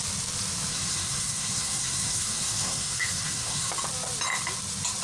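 Butter sizzling and foaming on a hot iron griddle over a steady low hum. Tongs click and scrape against the plate several times as the butter is spread, about three to five seconds in.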